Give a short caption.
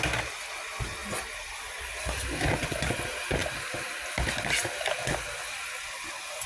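Scattered knocks and clatter of kitchen items being handled on a countertop, over a steady hiss.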